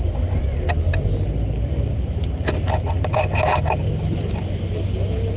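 Handling noise from a pole-mounted camera being carried: a low steady rumble, with scattered clicks and a short cluster of rattling clicks about three seconds in.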